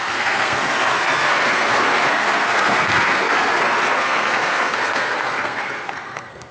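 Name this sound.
audience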